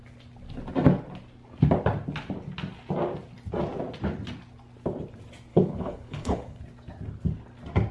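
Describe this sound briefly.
A Great Dane puppy gnawing and chewing on a raw deer shank bone.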